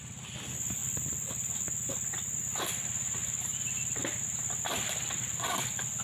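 Steady high-pitched drone of insects, with a few sharp knocks in the second half.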